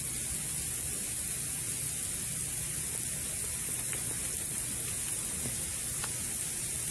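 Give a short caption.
Freezing rain and sleet falling at night.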